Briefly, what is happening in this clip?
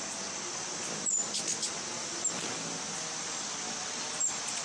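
Ruby-throated hummingbirds giving sharp, high squeaky chip calls as they chase each other in a territorial fight.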